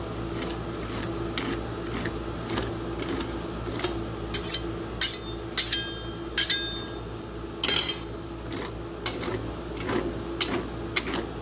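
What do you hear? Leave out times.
Metal spatulas scraping and spreading ice cream across the frozen steel plate of a rolled-ice-cream machine, over the machine's steady refrigeration hum.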